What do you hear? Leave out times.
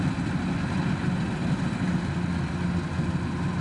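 Kubota DC-105X rice combine harvester running steadily as it cuts standing rice, its diesel engine under working load giving a loud, even, low hum.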